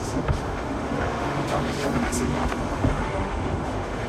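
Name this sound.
car engine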